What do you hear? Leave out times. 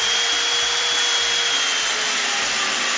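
PA SMS-190T sliding circular saw running and cutting through a thick wooden deck board. It starts abruptly and runs on steadily and loud, its whine sagging and rising as the blade works through the wood.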